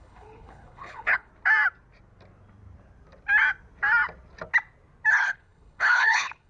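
Junglefowl hen calling as a lure call: about seven short, pitched clucking calls in two groups, the last one drawn out longer. A sharp click comes near the end.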